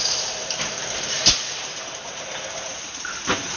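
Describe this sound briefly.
Chain-link fence weaving machine running.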